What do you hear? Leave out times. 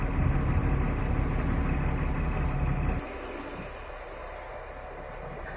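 Diesel construction machinery running steadily.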